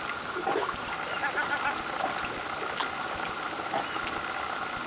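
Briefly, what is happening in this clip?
Great skua tearing at a mackerel on calm sea water: scattered small splashes and pecks over a faint, steady background.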